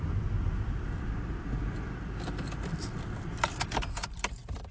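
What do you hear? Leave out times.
Car being driven, heard from inside the cabin.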